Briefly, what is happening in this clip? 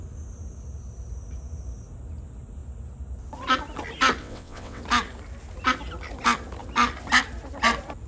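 A duck quacking.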